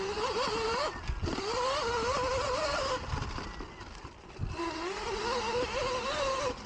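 Sur-Ron Light Bee electric dirt bike's motor whining under throttle, its pitch wavering up and down with speed over a steady rush of riding noise. The whine fades out for about a second and a half in the middle, then picks up again.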